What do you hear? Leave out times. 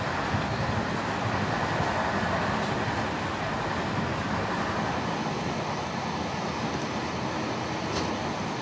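Passenger train running, heard from inside the carriage.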